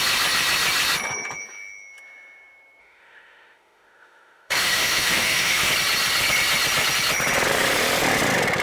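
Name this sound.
engine starter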